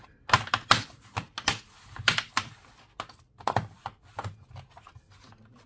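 Hands pressing down across an Asus X555L laptop's keyboard and top case to seat it: a run of irregular plastic clicks and taps, densest in the first few seconds and thinning out toward the end.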